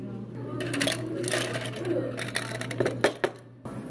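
Ice and utensils clicking and knocking against a plastic drink cup in quick, irregular strikes, loudest about three seconds in, over a low steady hum. It cuts off suddenly just before the end.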